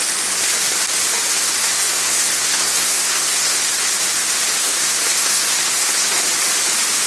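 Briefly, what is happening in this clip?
Steady soft rain falling, an even hiss with faint scattered drop ticks.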